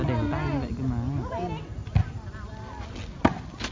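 A volleyball being struck by players' hands: sharp slaps about a second and a half apart in the second half, after a stretch of voices from the players and spectators.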